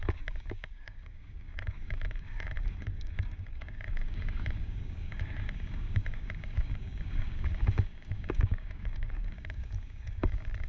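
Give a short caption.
Mountain bike descending a dry dirt trail: wind buffeting the bike-mounted camera's microphone as a constant low rumble, tyres rolling over dirt and loose rock, and irregular sharp clacks and rattles as the bike hits bumps.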